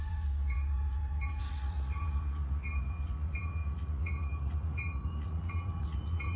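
Connecticut DOT passenger train rolling slowly through the station, with a low steady rumble and a bell ringing about one and a half times a second; the bell stops near the end as a faint rising whine comes in.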